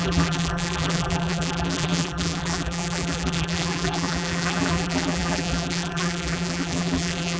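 Double-stack container well cars of a freight train rolling past close by: a steady rumble of steel wheels on the rails.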